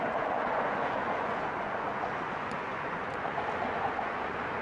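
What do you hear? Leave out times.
Siemens-Duewag U2 light rail train rolling slowly along street-running track: a steady running noise of wheels on rail, with a few brief louder clanks.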